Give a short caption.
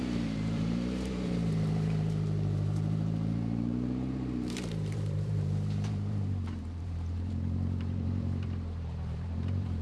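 Off-road rock crawler's engine working at low revs, blipping up and dropping back several times.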